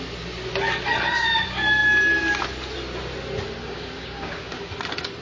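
A rooster crowing once: one long pitched call starting about half a second in and lasting nearly two seconds, falling slightly at the end.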